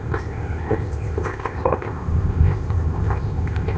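Footsteps on a dirt and gravel road while walking: scattered short crunches, one louder about two seconds in, over a steady low rumble.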